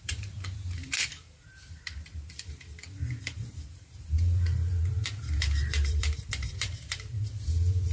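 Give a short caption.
Utility knife cutting and prying a plastic pourer fitting off the neck of a glass bottle: irregular sharp clicks and cracks of the plastic.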